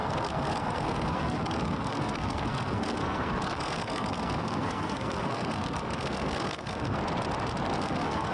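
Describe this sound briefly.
Steady rushing wind and road noise on a camera riding on a moving bicycle.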